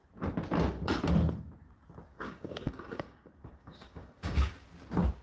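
Plastic door of an Indesit condenser tumble dryer being pushed shut, with a series of knocks and thuds as it is closed and latched.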